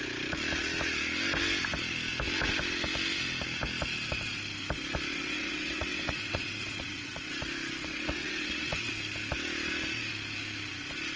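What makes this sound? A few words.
dirt bike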